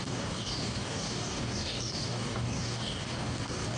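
Short high chirping calls repeat about two a second, each sliding down in pitch, over a steady low background hum. A single sharp click comes near the end.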